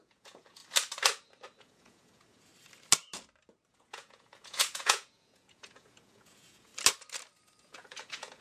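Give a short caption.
Nerf Maverick spring-powered dart blaster being repeatedly primed and fired.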